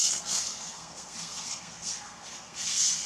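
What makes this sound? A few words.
leaf rustling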